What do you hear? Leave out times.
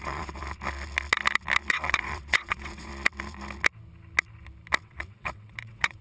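SUV driving over sand dunes, heard from a camera on its outside: the engine's steady low rumble and tyres in sand, with frequent sharp clicks and knocks from the rough ride.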